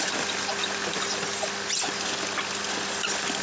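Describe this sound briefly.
Rustling and crinkling of a disposable nappy and bedding being handled during a baby's nappy change, with many small scattered clicks and crackles.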